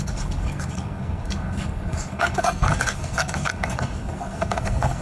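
Chopsticks clicking and scraping against a metal mess tin in quick irregular strokes, loudest from about two and a half to three and a half seconds in.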